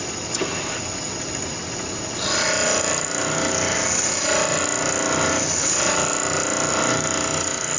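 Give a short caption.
Bench grinder wheel grinding a mild steel blank, a harsh steady grinding hiss.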